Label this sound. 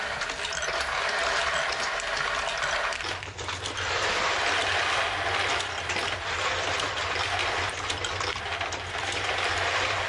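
brass cases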